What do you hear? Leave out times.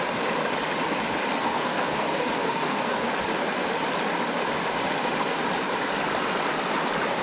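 Shallow mountain creek running steadily over its rocky bed, an even, unbroken rush of water.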